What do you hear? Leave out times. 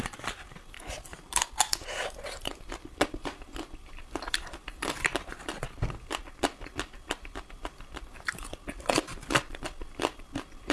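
Crackling and crunching close to a clip-on microphone: a box of chocolate balls in a plastic tray being handled and opened, and a chocolate ball being bitten and chewed, with many sharp crackles.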